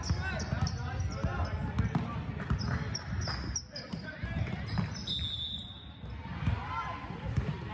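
Basketball being dribbled on a hardwood gym floor, with sneakers squeaking and players and spectators calling out, all echoing in a large hall. A short, steady, high tone sounds about five and a half seconds in.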